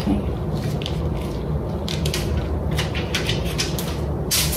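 Soft crackles and rustles of hands working slices of prosciutto free from their plastic packaging, with a brief louder rustle near the end, over a steady low hum.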